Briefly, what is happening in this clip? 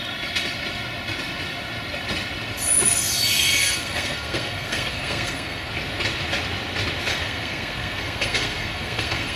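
Romanian 060-EA1 Co-Co electric locomotive moving slowly on a shunting move. Its wheels click over rail joints and points under a steady machinery hum.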